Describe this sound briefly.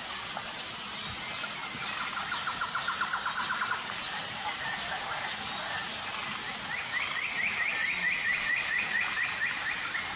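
Jungle ambience of birds calling.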